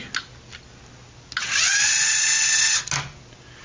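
LEGO Mindstorms EV3 robot's motors driving it forward with a whine that rises as they spin up about one and a half seconds in, then runs steady. The whine cuts off suddenly when the ultrasonic sensor detects the obstacle within 30 centimeters and the program stops the motors. A click follows the stop, and there is a faint click near the start.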